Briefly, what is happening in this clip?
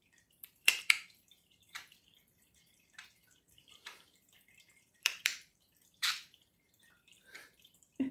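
Drip-like mouth clicks and pops traded back and forth: a budgerigar imitating a person's tongue clicks.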